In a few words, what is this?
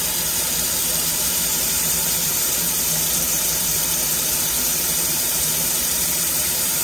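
water tap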